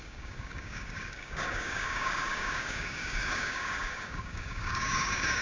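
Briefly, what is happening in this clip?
Water rushing and splashing against a windsurf board as it moves through shorebreak whitewater, a steady rush that surges and eases with brief lulls.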